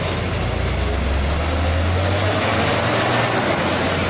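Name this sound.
truck engine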